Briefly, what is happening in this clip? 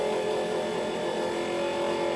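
EagleTec EA-TL1530B CNC wood lathe hollowing the inside of a spinning wood blank with a boring tool.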